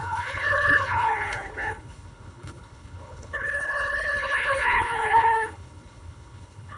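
Small dog whining in long, drawn-out calls: two whines of about two seconds each, sliding down in pitch at the end, with a third starting near the end. The dog is asking to go outside.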